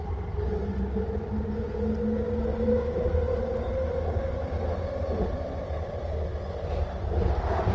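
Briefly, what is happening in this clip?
Millennium Line SkyTrain metro train running, heard from on board.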